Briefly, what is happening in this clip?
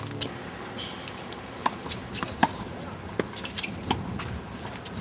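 Tennis balls being struck and bouncing during a doubles rally on hard courts: a run of sharp, irregular pops of ball off racket strings and off the court surface, some from neighbouring courts.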